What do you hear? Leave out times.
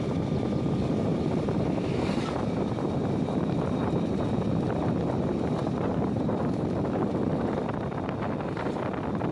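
Steady, loud wind noise buffeting the microphone while the camera moves along the road, with a couple of brief gusts.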